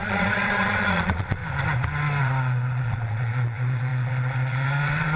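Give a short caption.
Rotax Max 125cc single-cylinder two-stroke kart engine heard close up from on board, racing hard.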